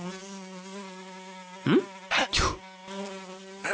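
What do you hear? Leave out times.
Housefly buzzing.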